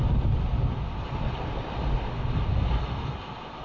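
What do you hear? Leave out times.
Wind buffeting the microphone in gusts, over the steady wash of surf on a rocky shore.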